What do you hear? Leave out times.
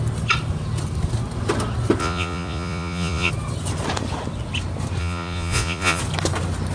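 Chickens clucking faintly in a few short, scattered calls.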